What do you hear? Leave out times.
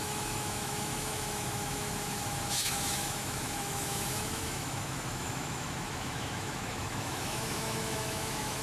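Fire engines' engines running steadily with a constant drone and a slightly wavering hum.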